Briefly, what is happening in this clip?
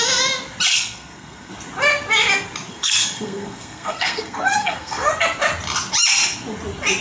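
Pet talking parrot calling: a string of short chirps and squawks that glide up and down in pitch.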